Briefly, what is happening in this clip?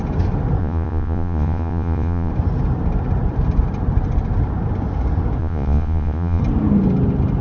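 1999 GMC Suburban's 5.7 L Vortec V8 running steadily as the truck is driven.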